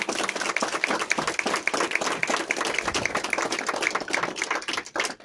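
Audience applauding: many people clapping by hand, thinning out and dying away near the end.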